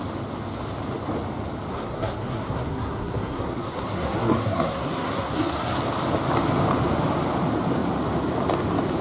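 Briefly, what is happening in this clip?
Sea waves and surf washing steadily, with wind rumbling on the microphone.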